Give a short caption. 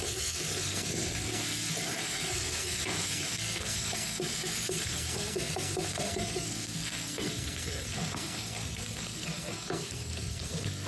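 Lean ground beef frying in butter in a steel pot, a steady sizzle now that the meat's liquid has cooked off and only fat is left. A spoon stirring and knocking against the pot.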